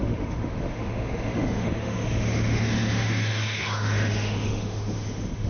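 A vehicle passing by on the road, swelling and fading away, loudest about two and a half seconds in, over wind gusting on the microphone.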